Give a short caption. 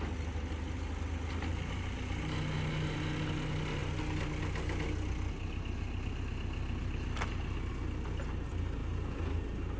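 Manitou telescopic handler's diesel engine running steadily.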